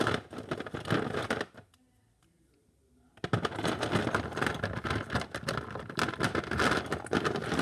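Off-screen rummaging: crinkling, rustling and clicking of plastic as small toys are searched through, for about two seconds, then a pause of about a second and a half, then steady rustling again.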